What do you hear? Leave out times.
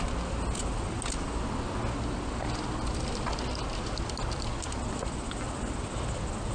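Scattered light clicks and clinks of via ferrata gear, carabiners on the steel safety cable and hands and boots on rock, over a low rumble of wind on the microphone.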